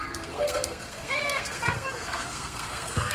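Children's voices chattering and calling out while they play, with a few short knocks.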